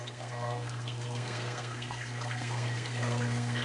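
Low, steady hum of a motorized rotating drying wheel turning bars of freshly painted jig heads.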